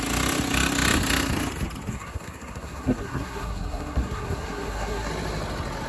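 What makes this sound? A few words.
rooster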